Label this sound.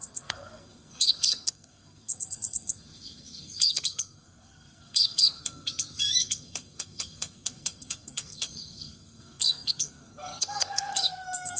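sunbird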